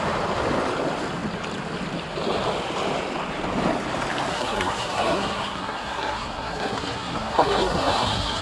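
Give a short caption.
Small waves washing up the sand and breaking over low rocks, close to the microphone, with wind buffeting it. The surf swells and eases in irregular surges.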